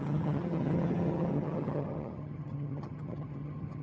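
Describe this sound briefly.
Rinker motorboat's engine running steadily under way, with wind and water rushing past.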